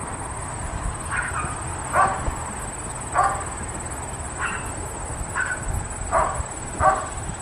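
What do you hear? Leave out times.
Hoofbeats of a ridden horse trotting on grass.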